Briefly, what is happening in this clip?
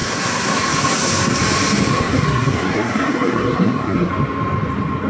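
Electric passenger multiple-unit train running steady, with a continuous rumble and a steady thin whine.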